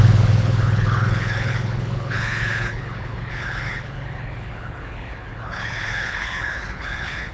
Kleiner Park nähe Rheinufer; Straßen- und Krähenlärm
Breisach am Rhein, Germany, 7 May 2019